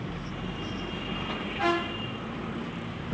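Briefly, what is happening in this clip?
Busy street traffic, a steady rumble of engines and tyres, with several short vehicle horn toots.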